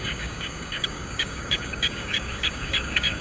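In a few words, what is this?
animal calls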